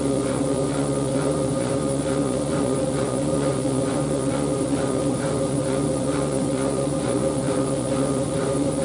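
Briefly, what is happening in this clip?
Siemens Siwamat IQ 716 front-loading washing machine spinning its drum at a steady speed: an unchanging motor and drum whine with a faint high-pitched tone above it.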